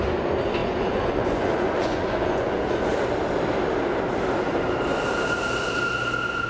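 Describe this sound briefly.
Kawasaki R211A subway train's propulsion whine as it accelerates away from the platform.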